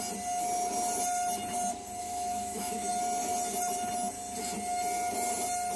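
Dental crown milling machine grinding a crown from a block under a water spray: a steady high whine over a rough grinding noise.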